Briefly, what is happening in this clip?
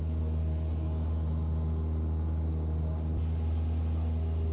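Cessna light aircraft's piston engine and propeller droning steadily in flight, heard from inside the cabin: a loud, even, low hum.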